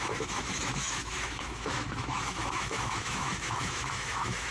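Sheep's wool dauber rubbing leather dye into the flesh side of a leather holster: faint, irregular scrubbing strokes.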